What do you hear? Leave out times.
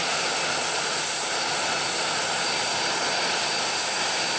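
Twin Honeywell F124 turbofan engines of an Aermacchi T-346 jet trainer running steadily on the ground, a constant rushing noise with a high turbine whine.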